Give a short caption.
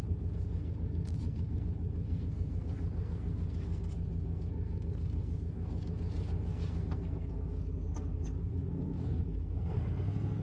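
1988 Chevrolet pickup's engine heard from inside the cab while driving, running through a makeshift exhaust fitted after its catalytic converter was judged plugged.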